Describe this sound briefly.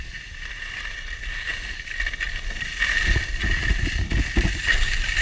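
Skis hissing and scraping over packed snow through a run of turns, swelling and fading with each turn.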